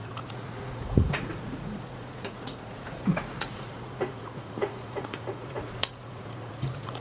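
Irregular light taps, clicks and rustles of two cats pawing at a toy mouse on papers on a desk, over a steady low hum.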